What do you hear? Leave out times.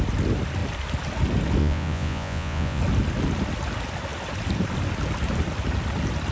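Shallow river water running and rippling over a rock bed, a steady hiss.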